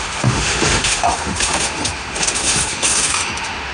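Car keys jangling with a few light clicks and knocks as the driver gets into the Jaguar and works the ignition key. The battery is completely dead, so the engine does not crank.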